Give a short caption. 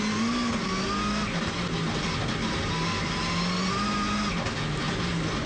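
Onboard sound of a rallycross car driven at speed on a circuit. Its drive note and a high whine rise and fall together with speed.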